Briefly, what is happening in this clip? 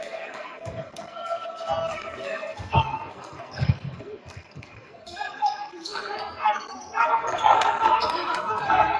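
A basketball dribbled on a hardwood gym floor, with the crowd's voices in the background.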